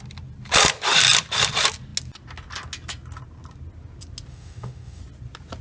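Metal parts being handled while a UTV's bolted-on skid plate is taken off: a loud clatter and scrape about half a second in, then scattered light clicks and taps of bolts and the steel plate.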